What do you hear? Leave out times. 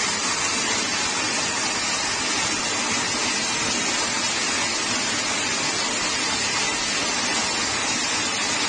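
Toroidal transformer winding machine running with a steady, even whir as its shuttle ring spins through the core, wrapping the toroid in white tape.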